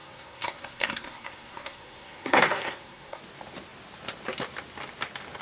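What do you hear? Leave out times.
Small clear plastic parts bags crinkling as they are handled, with light clicks and rattles of small hardware such as screws dropped into a small cardboard box. The sounds come in scattered short bursts.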